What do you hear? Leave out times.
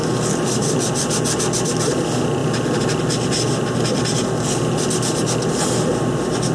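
Green India ink pen scribbling over paper in quick back-and-forth strokes, a faint rapid scratching in runs with short pauses between them.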